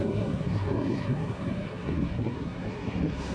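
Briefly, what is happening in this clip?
Loaded HYA coal hopper wagons of a freight train rolling past at close range: a steady rumble of wheels on rail.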